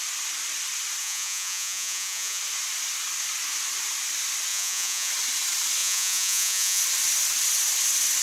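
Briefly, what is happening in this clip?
Model of a 200 series Shinkansen running along the track: a steady high-pitched hiss of its motor and wheels.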